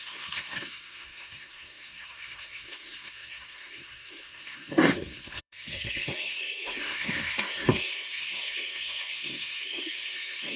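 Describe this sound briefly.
Raw chicken sizzling in hot oil and fried onions in a kadhai, a steady frying hiss broken by several sudden cuts.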